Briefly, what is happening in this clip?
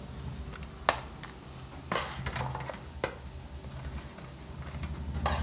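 A metal spoon scooping cooked basmati rice out of an aluminium pot into aluminium trays, with a few sharp clinks of the spoon against the metal, over a faint sizzle of frying.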